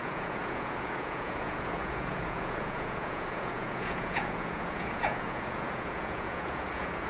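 Steady background noise with two light metallic clicks about a second apart near the middle, as a small hand file works a DA34 key blank in its lock rotor.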